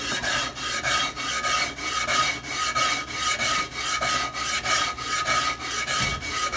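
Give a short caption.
Sandpaper rubbing back and forth by hand on a basswood half hull model, in quick, even strokes.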